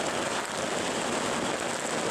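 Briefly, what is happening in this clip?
Long strings of firecrackers going off without a break, a dense, steady crackle.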